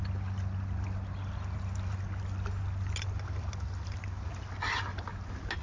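Steady low rush of a flowing river, with a few sharp clicks of a fork and enamel plate from about two and a half seconds in; the last click comes as the plate is set down on the camp table.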